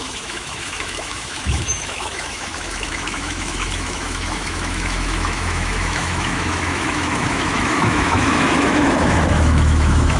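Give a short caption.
Small public fountain: several thin jets of water from bronze figures splashing steadily into a round stone basin.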